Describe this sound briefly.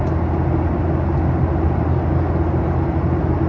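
Cabin noise of a Boeing 737-800 in flight: a steady drone from its CFM56-7B turbofan engines and the airflow, with a constant low hum.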